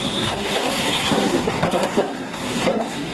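Radio-controlled monster trucks racing on a concrete floor: a steady run of motor and tyre noise with a high whine near the start and a few sharp knocks.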